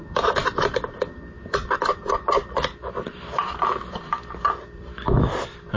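Screwdriver tip scraping and clicking irregularly inside the recoil starter housing of a Homelite Super XL chainsaw, picking out packed old debris. There is a single heavier knock about five seconds in.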